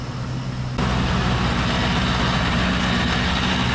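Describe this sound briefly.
Outdoor ambience.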